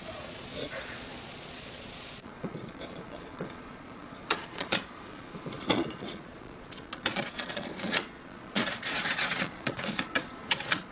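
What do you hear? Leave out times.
Churro dough sizzling steadily as it deep-fries in hot oil.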